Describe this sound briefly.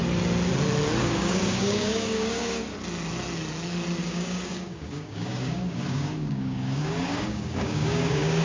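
Several demolition derby minivans and SUVs revving their engines at once, the pitches rising and falling as the vehicles accelerate, back up and ram each other.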